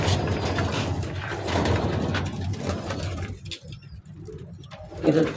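Domestic pigeons cooing in a loft, a low murmur with scattered small clicks, dropping quieter a little past halfway.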